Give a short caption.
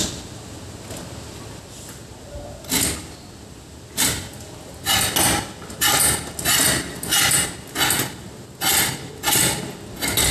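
Small kitchen knife cutting pointed gourds (parwal) held in the hand.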